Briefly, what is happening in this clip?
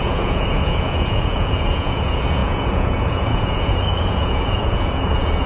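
Tokyu 3020 series electric train running on rails, heard from the driver's cab.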